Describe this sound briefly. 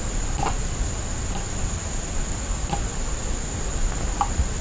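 Computer mouse clicks, about ten of them at irregular spacing, over a faint steady high-pitched whine.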